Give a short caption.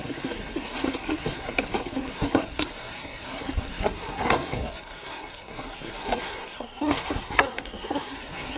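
Mountain bike riding over a rough dirt singletrack: tyres grinding over dirt and rocks under a steady rumble, with frequent irregular clicks and rattling knocks from the bike's chain and frame as it bounces over bumps.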